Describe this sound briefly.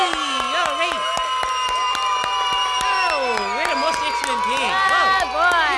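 A group of young children cheering and shouting together while clapping their hands.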